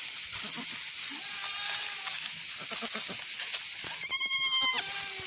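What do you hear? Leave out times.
Newborn miniature goat kids bleating.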